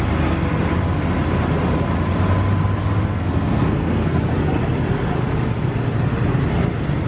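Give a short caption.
Road traffic noise heard from a moving vehicle: a steady engine hum and road noise.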